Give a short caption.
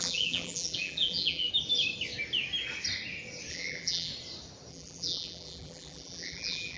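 Many small birds chirping at once in a morning chorus: a dense, unbroken run of short, quick, high notes overlapping one another.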